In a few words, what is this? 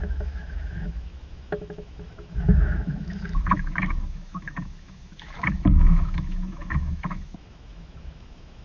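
canoe paddle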